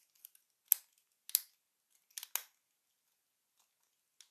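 Plastic parts of a Transformers G1 Sixshot toy clicking as it is handled and transformed, its panels rotated into armoured-car mode. There are four sharp clicks: one about a second in, one about one and a half seconds in, and two close together around two and a half seconds.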